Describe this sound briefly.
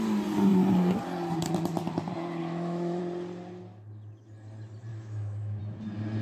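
Several rally cars coming through bends one after another, their engines revving up and down with gear changes and braking.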